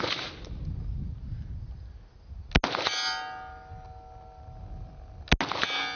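Sig Sauer MCX Spear LT 5.56 rifle fired three times, about three seconds apart. A moment after each of the last two shots comes the ring of a hit steel target, fading over about a second.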